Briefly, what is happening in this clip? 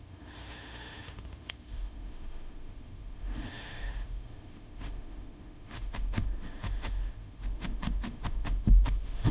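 A felting needle stabbing repeatedly into wool, heard as runs of small quick clicks.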